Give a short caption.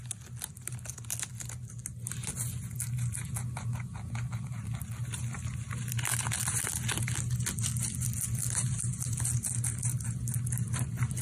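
Holland lop rabbit biting and chewing a fresh lettuce leaf.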